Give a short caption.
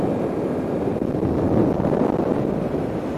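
Steady rush of wind over a helmet mic on a Kawasaki KLX 300 dual-sport motorcycle cruising at about 50 mph. The bike's engine runs underneath the wind noise.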